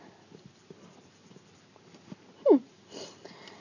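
A quiet room with faint rustling and small handling clicks, and one short falling "hmm" from a girl about two and a half seconds in.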